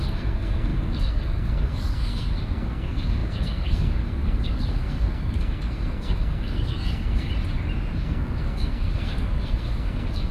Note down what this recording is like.
Noon in the park, Hot weather, Birds